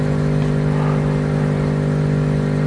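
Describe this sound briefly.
A steady machine hum with several fixed pitches, unchanged throughout.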